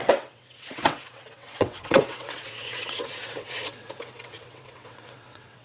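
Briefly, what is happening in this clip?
Patterned cardstock being handled and cut on a sliding paper trimmer: irregular rustles, slides and clicks of paper and tools on a cutting mat, over a faint steady low hum.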